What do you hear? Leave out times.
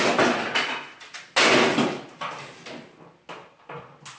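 Wooden ceiling boards and battens being pried and torn down, with irregular bursts of banging, cracking and clattering as pieces are knocked loose. The bursts come in clusters.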